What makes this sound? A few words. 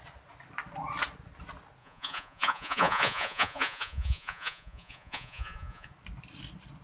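footsteps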